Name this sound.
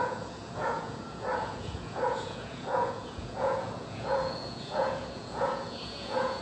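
dog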